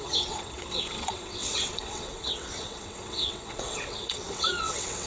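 A bird calling over and over in the background, a short falling chirp roughly every two-thirds of a second, with two sharp clicks about three seconds apart.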